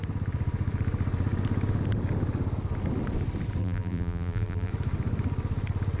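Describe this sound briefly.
Motorcycle engine running steadily while riding over a wet gravel track, with scattered clicks of gravel under the tyres.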